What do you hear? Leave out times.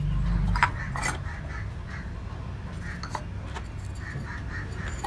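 Miniature terracotta clay pots clinking and knocking as they are lifted out of a cardboard box and set down on a tiled floor: a few separate sharp taps.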